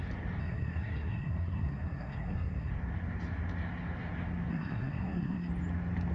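Steady low outdoor rumble, with a low steady hum coming in about two seconds in.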